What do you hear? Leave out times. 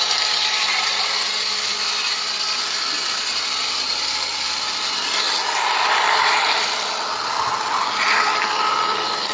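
HO-scale model train running along its track, heard from on board: a steady clattering rattle of small wheels on rails and motor gearing.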